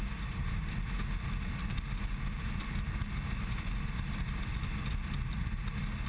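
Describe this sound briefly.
Cruiser motorcycle riding steadily at road speed: a constant engine drone under a heavy, even rush of wind on the microphone, with no change in speed or gear.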